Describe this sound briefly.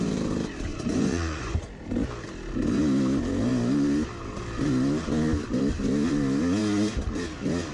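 Yamaha 250 two-stroke dirt bike engine heard on board while riding a track, revving up and falling back over and over as the throttle is opened and shut.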